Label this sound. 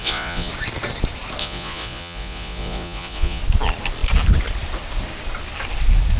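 wind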